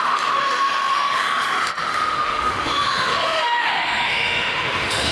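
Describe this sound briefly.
Indoor handball being played in a sports hall: a ball bouncing on the court floor among voices calling out, echoing in the hall.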